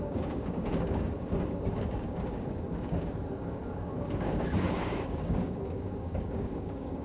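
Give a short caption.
Ride-on mini train running along its track, heard from its driver's cab: a steady low rumble.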